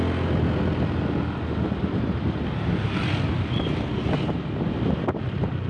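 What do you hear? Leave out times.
Riding a motorcycle along a road: its engine running under wind buffeting the microphone, with other motorbikes passing close by.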